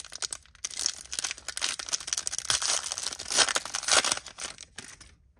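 Foil wrapper of a 2017 Bowman Chrome Mini trading-card pack being torn open and crinkled by hand: a dense, irregular crackling that dies down near the end.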